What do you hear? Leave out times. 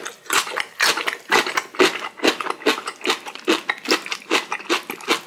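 Close-miked eating sounds: wet chewing of kimchi and the crackle of cooked shrimp shells being peeled by hand.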